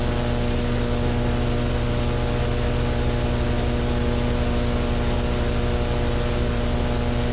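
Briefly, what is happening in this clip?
Steady electrical mains hum with an even hiss beneath it, unchanging: the noise of an empty audio channel with no programme sound on it.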